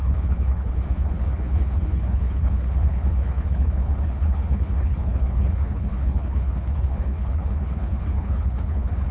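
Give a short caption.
Steady low engine rumble.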